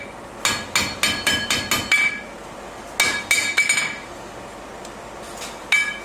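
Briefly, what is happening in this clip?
Hand hammer striking red-hot steel on an anvil, bending a narrow tab over the horn, in quick runs of blows with short pauses between them. Each blow has a sharp metallic ring.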